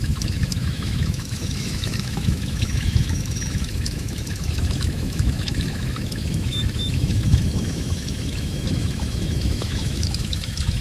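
Water lapping and splashing against the hull of a small boat, over a steady low rumble of wind on the microphone.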